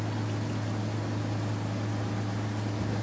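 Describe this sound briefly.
Steady low hum with a faint hiss underneath, unchanging throughout, like a fan, ventilation or electrical hum in a room.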